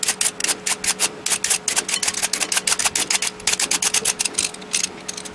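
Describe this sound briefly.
Toothed julienne blade of a vegetable peeler shaving a raw carrot into thin strips: quick, crisp scraping strokes.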